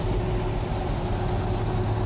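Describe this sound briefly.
Launch boat's engine idling alongside a cargo ship: a steady, loud low hum with a fainter steady whine above it.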